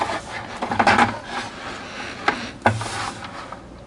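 A plastic paper trimmer and a strip of cardstock being handled and slid into place on a cutting mat, giving scraping and rubbing noises about a second in and again near the end, with a sharp click in between.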